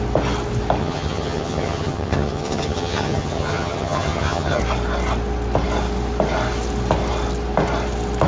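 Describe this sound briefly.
Chickpea flour roasting in oil in a frying pan, a soft steady sizzle.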